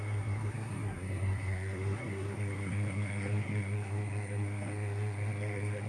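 Steady low engine drone inside the cab of a John Deere tractor pulling a vertical tillage tool across the field, with a thin, steady high-pitched tone from the GPS guidance system.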